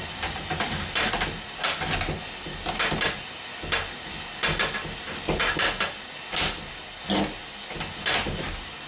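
Irregular knocks and clunks, about fifteen in all, the loudest about six seconds in, as a sewer inspection camera and its push cable are worked back and forth in a drain pipe.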